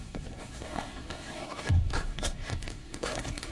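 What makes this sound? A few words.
shrink wrap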